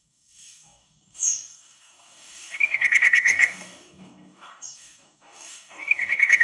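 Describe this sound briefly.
Yellow-vented bulbul singing.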